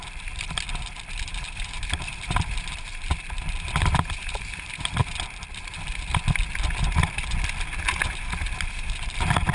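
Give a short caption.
Santa Cruz Blur LT2 full-suspension mountain bike ridden fast down dirt singletrack.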